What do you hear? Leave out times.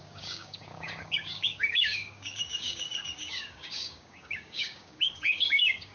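Caged red-whiskered bulbuls singing.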